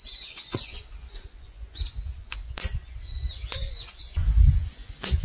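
A few sharp knocks and clicks, then low thumping and rumbling near the end as a heavy log is turned and shifted by hand on its wooden supports. Small birds chirp in the background.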